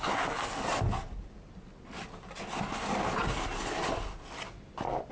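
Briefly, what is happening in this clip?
Cardboard packaging being handled and opened by hand: the box is rubbed, tapped and scraped in irregular bursts, and its inner tray slides out of the outer sleeve.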